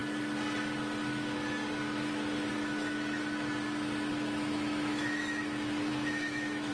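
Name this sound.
machinery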